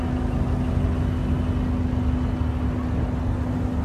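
City road traffic with a red double-decker bus driving past close by. Its engine gives a steady low hum over the rumble of traffic.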